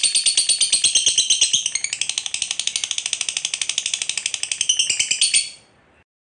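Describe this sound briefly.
A lovebird's "ngekek panjang": one long, unbroken chattering trill of shrill, rapidly repeated notes.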